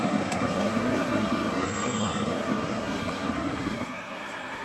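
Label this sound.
tram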